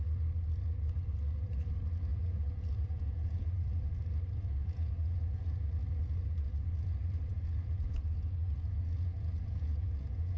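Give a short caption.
Steady low wind rumble on the microphone of a camera riding along on a road bike in motion.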